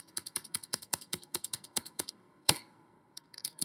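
Computer keyboard typing: a quick run of keystrokes, about ten clicks a second, then one louder key press and a few scattered keystrokes near the end.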